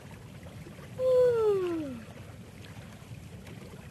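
Hot tub jets churning the water with a steady bubbling rush. About a second in, a loud pitched sound slides down in pitch for about a second over it.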